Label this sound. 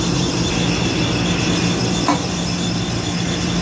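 machinery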